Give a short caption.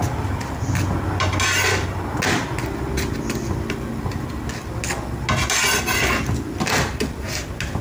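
Flat steel spatula scraping and tapping against an iron pan while a phulka is pressed and turned on it.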